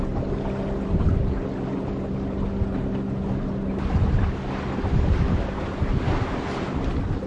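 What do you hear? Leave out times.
Water rushing and splashing past the hull of a small sailing dinghy under way, with wind buffeting the microphone.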